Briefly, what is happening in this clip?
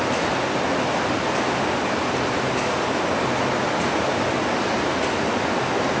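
Steady rushing of flowing water in a filtration plant's pipe gallery, an even, unbroken noise with a low hum underneath.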